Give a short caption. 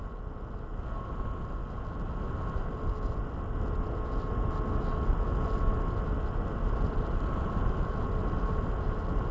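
Electric motor and propeller of a small RC plane in flight, a steady whine heard from a camera on board, with wind rushing over the microphone.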